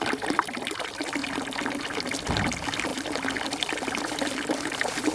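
Steady trickling and splashing of running water.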